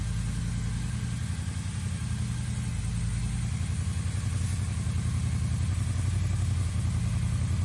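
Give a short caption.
A 2021 Triumph Bonneville T120's 1200 cc parallel-twin engine idling steadily at about 1,000 rpm through its stock exhaust.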